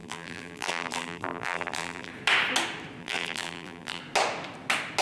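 Hands patting a piece of yellow corn masa flat between the palms to shape a tortilla. A run of sharp slaps starts about a second in and goes on at about two or three a second, often in pairs.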